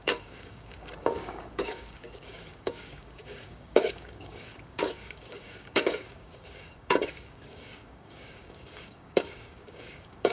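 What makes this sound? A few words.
wok stirring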